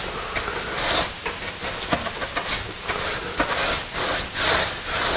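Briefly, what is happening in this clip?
Rubbing and scraping against freshly fitted coving as it is smoothed into place and excess adhesive is worked off the joint with hands and a brush. Short scrapes and light knocks come irregularly.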